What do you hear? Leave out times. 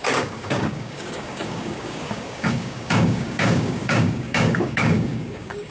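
Orange PVC pipe and a plastic bottle being handled and set down on a hard floor: irregular knocks, taps and clicks.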